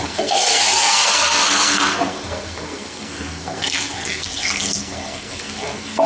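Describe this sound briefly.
Water poured in a stream into a metal pot of fried, spiced chicken, in two pours.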